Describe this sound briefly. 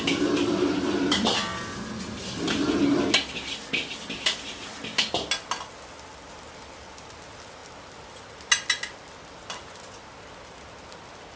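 Metal wok ladle scraping and clanking against a wok as fried rice is stir-fried over a gas wok burner, whose steady rush surges louder again and again.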